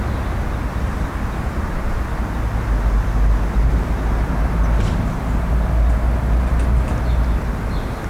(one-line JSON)
{"title": "Ulica Moše Pijade, Maribor, Slovenia - corners for one minute", "date": "2012-08-08 15:18:00", "description": "one minute for this corner - ulica moše pijade, yard", "latitude": "46.55", "longitude": "15.64", "altitude": "281", "timezone": "Europe/Ljubljana"}